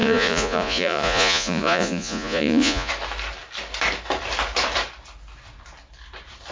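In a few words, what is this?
wrapping paper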